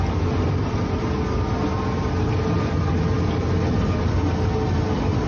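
Koi tank's water pump and filtration running steadily: a constant hum with water churning.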